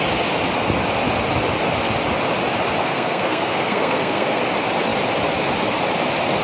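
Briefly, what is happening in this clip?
Mountain stream rushing steadily over rocks.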